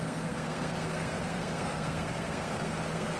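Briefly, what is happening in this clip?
John Deere T670i combine harvester cutting and threshing winter barley.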